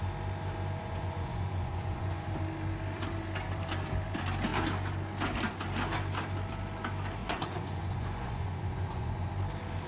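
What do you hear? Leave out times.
Yanmar 35 mini excavator's diesel engine running steadily as the bucket digs into earth and rock.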